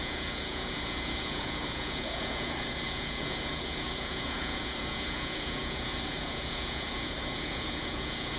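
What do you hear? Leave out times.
E/One 1-horsepower grinder pump running submerged in a water tank, a steady, even running noise as its grinder cuts a cotton T-shirt into shreds.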